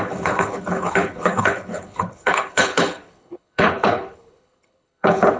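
Black peppercorns being crushed by hand: rapid, repeated pounding knocks with some grinding, in three stretches broken by two short pauses.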